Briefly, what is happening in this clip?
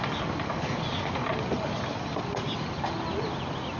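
Scattered clicks and knocks of gear being handled on a sailboat's deck.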